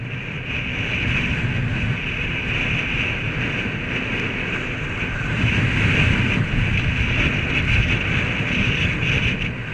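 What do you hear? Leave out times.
Wind rushing over an action camera's microphone while skiing downhill, mixed with the skis hissing and scraping over groomed, packed snow.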